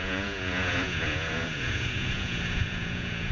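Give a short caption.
KTM 250 dirt bike engine revving up and falling off again and again as the rider accelerates, shifts and rolls off the throttle, under steady wind rush on a helmet-mounted microphone.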